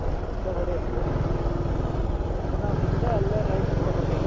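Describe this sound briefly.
Motorcycle engine running steadily while riding, heard from the rider's seat with heavy wind and road rumble on the microphone.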